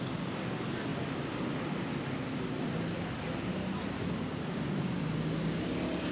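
Busy street traffic: vehicle engines running under a steady, loud wash of road noise.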